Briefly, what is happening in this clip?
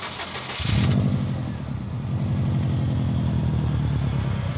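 A 2002 Subaru WRX's turbocharged flat-four boxer engine starting.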